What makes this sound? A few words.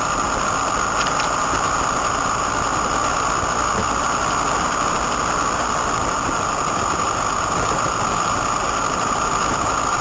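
motorcycle engine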